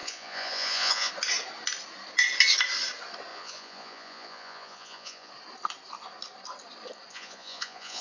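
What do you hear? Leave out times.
Metal fork clinking and scraping against a plate and tray as noodles are picked up and eaten close to the microphone.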